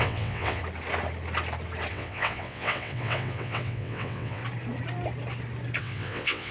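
Water poured from a plastic dipper splashing onto potted plants and soil, in a run of irregular short splashes, a few louder than the rest.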